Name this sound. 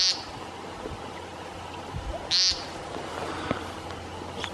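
American woodcock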